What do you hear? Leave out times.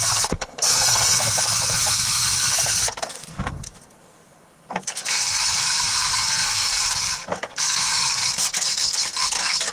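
Manual chain hoist being worked by its hand chain, its ratchet clicking and chain rattling steadily as it lifts an engine block.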